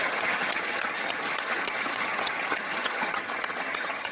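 Audience applauding, a dense patter of many hands with a few louder, sharper claps standing out above the rest.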